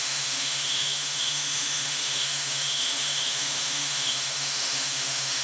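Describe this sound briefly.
Multirotor drone's electric motors and propellers running steadily in a hover: an even, many-toned hum over a constant hiss.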